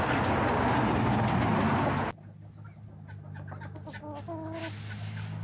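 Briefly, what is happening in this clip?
Chickens clucking softly.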